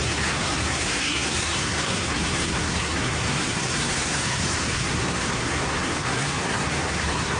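Food sizzling in hot oil: a steady hiss peppered with small crackles that starts abruptly and keeps going, over a steady low hum.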